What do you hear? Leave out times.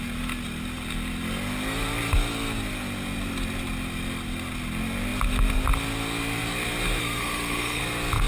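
Can-Am Outlander 500 XT ATV's V-twin engine revving up and down under load on a rough uphill climb, with several sharp knocks as the machine jolts over bumps.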